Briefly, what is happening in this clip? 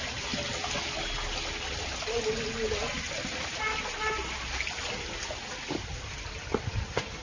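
Water trickling down a rock face, with a hand in the flow.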